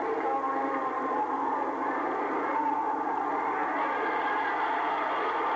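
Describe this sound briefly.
Steady din of a roller derby arena crowd, many voices cheering and talking at once with no single voice standing out. The sound is thin, with no low end, as on an old kinescope television recording.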